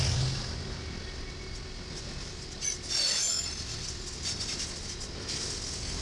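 Freight train cars rolling past, steel wheels clattering and rattling over the rails, with a brief high screech about three seconds in.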